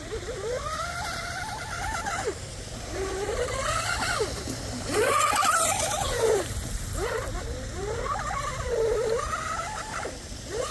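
Oxidean Mini-Dom RC speedboat running at full throttle on 4S: its brushless motor whine rising and falling in pitch as the boat turns and speeds up, with the hiss of its spray. It is loudest about five and a half seconds in as it passes close by.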